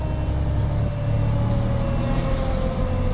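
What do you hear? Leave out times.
Fire engine's diesel engine and road noise running steadily, heard from inside the cab while it drives.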